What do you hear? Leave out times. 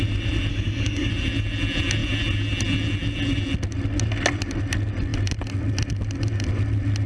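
Steady low wind rumble on the microphone of a camera riding on a racing bicycle at speed, with road and tyre noise and scattered small clicks.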